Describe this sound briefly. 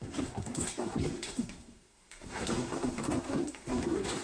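Dog whining and yelping in rapid, excited bursts as it chases a laser pointer dot.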